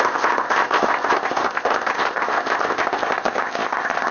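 An audience applauding, with dense, steady clapping.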